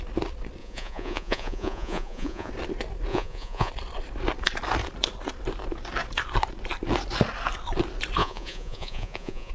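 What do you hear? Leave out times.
Close-miked crunching and chewing of shaved ice: many crisp crunches in quick succession as mouthfuls of ice are bitten and chewed.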